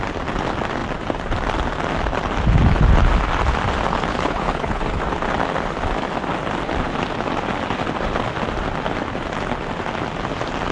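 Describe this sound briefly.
Heavy rain falling steadily, a dense even hiss of drops, with a few low thuds now and then.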